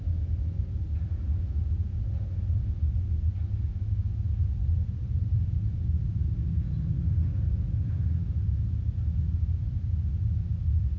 rooftop wires, Riga
sounds of long wires stretched across rooftops. recorded with contact mics